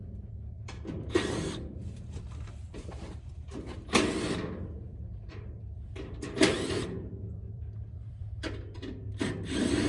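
Cordless drill backing screws out of a heat pump's top panel in about six short runs, spaced a couple of seconds apart, over a steady low hum.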